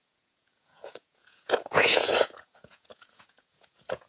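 A close-miked bite into a fresh strawberry dipped in yogurt: one loud crunching bite about two seconds in, followed by faint chewing clicks.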